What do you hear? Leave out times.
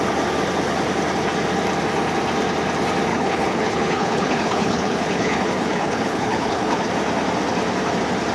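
Class M6 diesel locomotive's engine idling at close range, a loud, steady running sound with a faint hum, unbroken throughout.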